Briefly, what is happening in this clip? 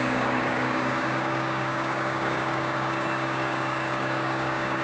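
Yamaha 25 hp four-stroke outboard motor running steadily at cruising speed.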